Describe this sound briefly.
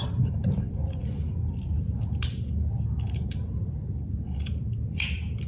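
Scattered small clicks and taps from a die-cast toy van being handled, its hinged plastic roof panel being worked. A short hummed or spoken sound.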